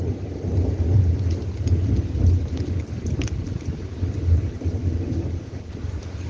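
Rain during a thunderstorm: a low, continuous rumble with scattered sharp drips and patters, easing slightly near the end.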